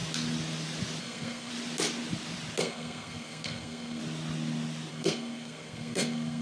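A plastic wiffle ball tapped up off a paddle, giving sharp, hollow taps, mostly in pairs just under a second apart, with fainter clicks between. A steady low hum runs underneath.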